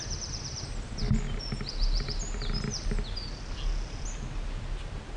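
Small songbirds chirping and singing fast high-pitched trills, with a single sharp knock about a second in.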